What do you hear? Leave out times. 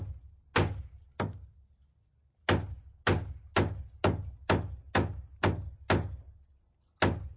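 Hammer blows: sharp, repeated strikes, each with a deep thud that dies away quickly, in runs of two to seven hits with short pauses between runs.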